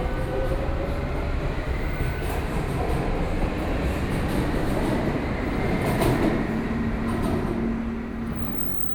Qiyan Station, Taipei - On the platform
On the platform, Trains arrive at the station, Train leaving the station, Firecrackers, Fireworks sound, Clammy cloudy, Binaural recordings, Zoom H4n+ Soundman OKM II
10 February 2014, ~17:00